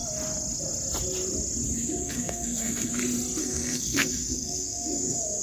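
Steady high-pitched drone of insects. A small twig campfire burns close by and crackles a few times, with one sharper snap about three and a half seconds in.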